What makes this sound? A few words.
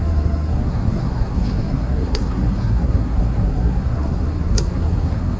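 road traffic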